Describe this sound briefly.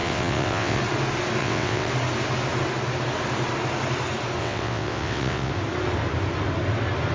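A pack of dirt-track modified race cars racing around the oval, their V8 engines blending into one steady, loud drone.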